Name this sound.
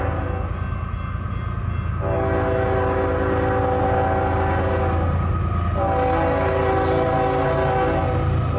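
train horn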